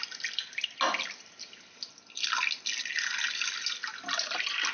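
Beef broth poured from a can into a slow-cooker crock over a chuck roast: a couple of short splashes at first, then a steady pour from about halfway through.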